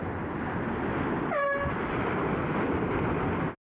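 A race committee's air horn gives one short blast about one and a half seconds in, the signal that a boat has crossed the finish line. It sounds over a steady rush of wind and water. Near the end all sound cuts off suddenly.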